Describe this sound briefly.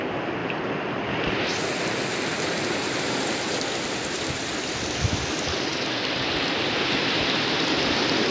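Heavy typhoon downpour, rain pouring steadily as an even hiss.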